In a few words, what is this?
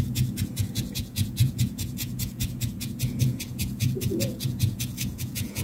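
felting needle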